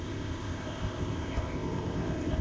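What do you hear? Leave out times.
Loader tractor's engine running steadily as it tows a chained-on cement mixer trailer over gravel, with a few sharp knocks along the way.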